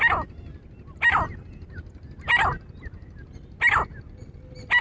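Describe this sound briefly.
Grey francolin calling.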